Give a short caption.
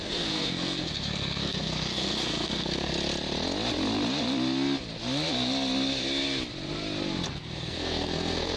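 Suzuki RM-Z450 single-cylinder four-stroke motocross engine being ridden hard. The revs climb and drop again and again with throttle and gear changes.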